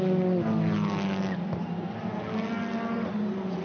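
TCR touring cars' turbocharged four-cylinder engines running at speed on track. Several overlapping droning engine notes, their pitch sagging and rising again as the cars pass and shift.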